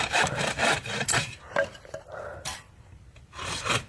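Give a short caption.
Agawa Boreal 21 folding bow saw cutting a dead wooden pole.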